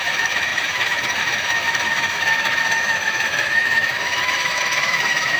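Heavy electric drill running steadily, turning a hone inside a cylinder liner of a Massey Ferguson 385 tractor engine block to polish the liner: a constant whine over a scraping rub.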